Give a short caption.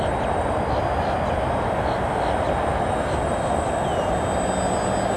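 High thin whine of the electric motor and propeller of a Durafly 1100mm Corsair foam RC warbird flying overhead, over a steady rushing hiss.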